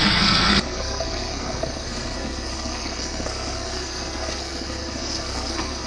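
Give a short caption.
JCB 3DX backhoe loader's diesel engine running under digging load, close and loud as from inside the cab, its note rising somewhat as the arm works.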